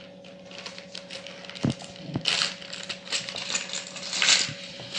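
A plastic bag of small letter tiles crinkling as it is opened and handled, the tiles clicking and clattering inside it. The crinkling and clatter grow louder from about halfway through as the tiles begin to spill out onto the game board, over a faint steady hum.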